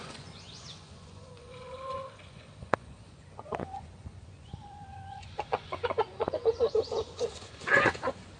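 Chickens clucking softly with a few short drawn-out calls, then a quick run of clucks and a brief harsh burst near the end.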